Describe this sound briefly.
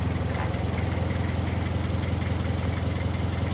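Pickup truck engine idling steadily, with a few faint clicks over it.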